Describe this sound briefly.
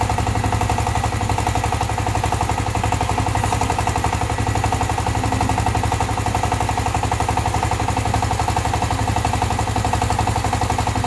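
Small diesel engine of a mini crawler tractor running steadily with a fast, even knock, while its hydraulic backhoe arm is worked.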